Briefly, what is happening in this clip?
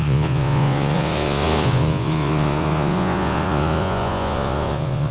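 An engine running loud and close, its pitch wavering a little.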